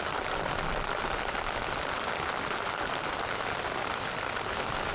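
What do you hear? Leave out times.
Heavy rain pounding on the fabric roof and walls of a hunting ground blind: a steady hiss with occasional sharper drop hits.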